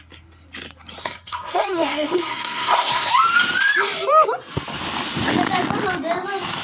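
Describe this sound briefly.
Children's voices, high-pitched and excited, with no clear words, in a small room.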